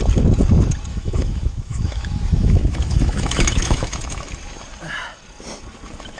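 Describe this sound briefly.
Mountain bike rolling fast down a rocky gravel trail, heard from a helmet camera: tyre rumble, wind on the microphone and the bike rattling over stones.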